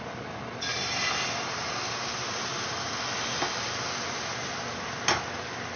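Beaten egg ladled into a hot, oiled non-stick frying pan starts sizzling about half a second in and keeps up an even sizzle as it spreads. A single sharp knock comes near the end.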